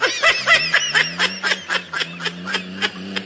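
Rapid snickering laughter, a quick run of repeated 'heh' sounds starting about half a second in, over a steady low hum that rises slightly and then holds.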